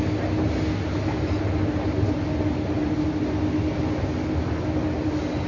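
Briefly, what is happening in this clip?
Escalator running: a steady low mechanical rumble with a constant hum.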